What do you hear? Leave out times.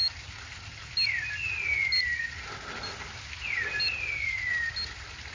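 Dog GPS X20 collar's beeper sounding its point alarm, which signals that the dog is standing on point.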